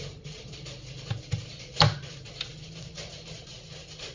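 Scattered light clicks and knocks of audio cables and connectors being handled and plugged in, with one sharper click a little over one and a half seconds in, over a faint low hum.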